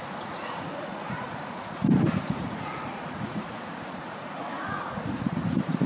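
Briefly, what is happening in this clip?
Small birds chirping in quick, very high-pitched clusters over a steady outdoor background, with a few short low bursts.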